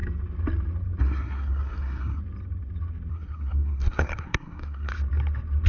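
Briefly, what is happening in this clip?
Heavy wind buffeting and road rumble on a handlebar-mounted camera while riding a bike along a paved street, with frequent sharp clicks and rattles from the bike and mount over the road surface.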